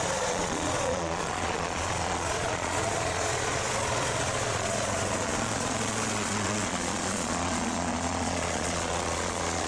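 Diesel engine of a MAN pulling truck running at full load as it drags a weight sled down the track: a loud, steady engine drone. The sound drops near the end.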